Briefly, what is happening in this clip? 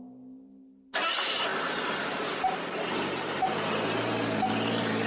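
A drum hit fades out.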